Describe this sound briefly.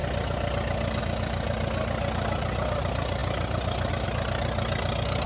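IHC 8-16 Junior tractor's four-cylinder engine running steadily, with a rapid, even exhaust beat.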